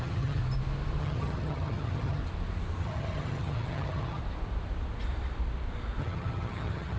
vancouver, construction close to bc palace - vancouver, construction close to bc place
early afternoon, workers in a secured road, some wind, some birds, the beeping sound of a construction car driving backwards
soundmap international
social ambiences/ listen to the people - in & outdoor nearfield recordings
new street close to bc place